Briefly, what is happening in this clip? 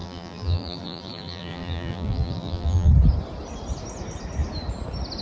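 Small songbirds chirping and singing, ending in a fast trill, with gusts of wind rumbling on the microphone.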